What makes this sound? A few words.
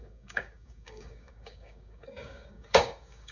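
clicks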